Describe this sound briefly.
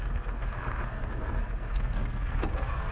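Steady road and wind noise from a moving vehicle, a constant low rumble under a hiss.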